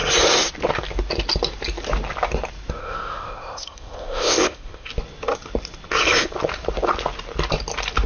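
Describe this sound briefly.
Close-miked chewing and biting of a thick slab of raw salmon sashimi, with many small mouth clicks and several louder bites spread through.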